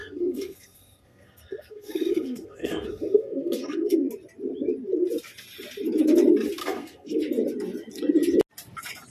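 Domestic racing pigeons cooing, low coos in several runs with short gaps between them, breaking off suddenly near the end.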